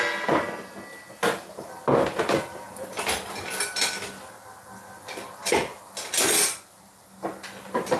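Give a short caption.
Dishes, pots and metal cutlery clattering in a string of irregular knocks as someone rummages through kitchenware.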